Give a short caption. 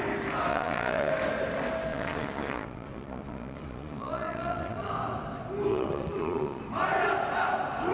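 Several men's voices shouting in drawn-out, chant-like calls.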